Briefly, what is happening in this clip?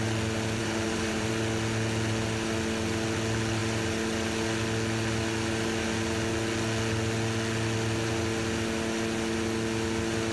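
Searey light amphibian's engine and propeller droning steadily in flight, with wind rush.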